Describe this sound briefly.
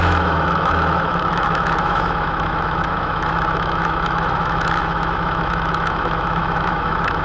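Honda Interceptor 700's V4 engine idling steadily while stopped.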